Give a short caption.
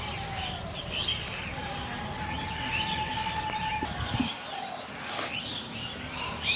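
Many small birds chirping and twittering.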